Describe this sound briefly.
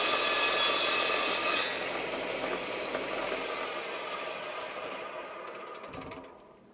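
Table saw running.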